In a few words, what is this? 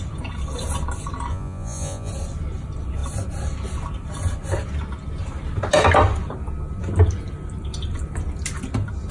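water tap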